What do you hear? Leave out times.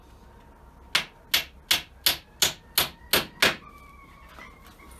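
Hammer driving nails into the thin wooden slats of a coop door frame: two strikes.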